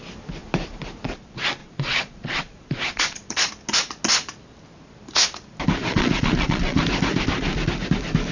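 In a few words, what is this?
leather rubbing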